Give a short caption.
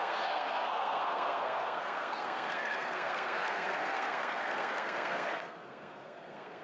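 Large football stadium crowd applauding and cheering a substitution.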